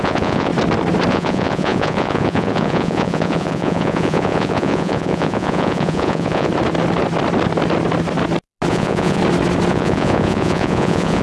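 Motorboat running at speed, its engine a steady low hum under heavy wind buffeting on the microphone. The sound cuts out for an instant about eight and a half seconds in.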